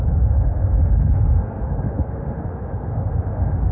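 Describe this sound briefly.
Insects chirping in a steady chorus of rapid, even pulses, high-pitched, over a louder low rumbling noise that swells and fades.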